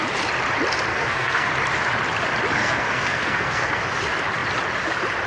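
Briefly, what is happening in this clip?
River water rushing steadily past: the even noise of a flowing trout river's current.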